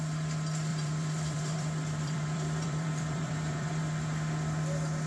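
Impact pulverizer grinding plant running steadily under load, a loud unbroken machinery drone with a strong constant low hum.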